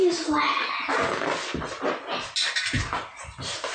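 A faint, indistinct voice with a few short knocks and rustles.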